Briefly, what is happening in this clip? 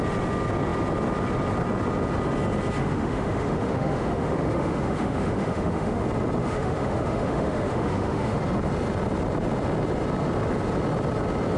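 Motorcycle running at road speed, a steady loud rush of engine and wind noise over the microphone.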